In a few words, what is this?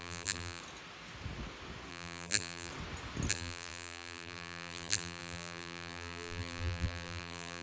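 nail nippers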